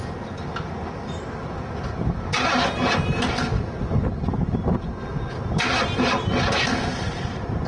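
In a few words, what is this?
car engine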